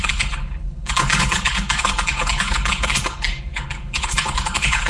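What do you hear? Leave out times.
Typing on a computer keyboard: a quick, continuous patter of key clicks, broken by a few brief pauses.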